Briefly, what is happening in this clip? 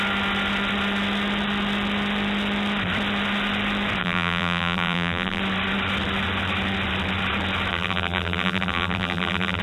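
Onboard sound of a race vehicle's engine running hard at high revs through a lap, its pitch holding near-steady with small steps, over heavy wind rush.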